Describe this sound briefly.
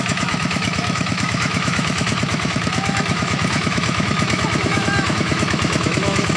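Single-cylinder diesel engine of a two-wheel walking tractor running steadily under load as it works through loose dirt, with an even rapid chugging beat.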